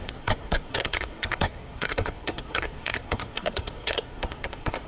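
Keyboard keystroke sounds simulated by the TypYo auto-typing software as it types text on its own: sharp clicks, several a second, in an uneven, human-like rhythm.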